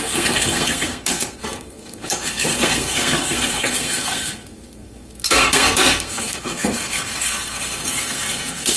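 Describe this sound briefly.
Metal tongs clanking and scraping against a skillet as whole shrimp are turned in a simmering butter sauce, over a steady hiss from the sauce.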